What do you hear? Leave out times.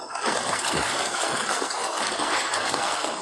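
Milkfish crowded in a harvest net at the pond's edge, thrashing and splashing: a dense, continuous churning of water.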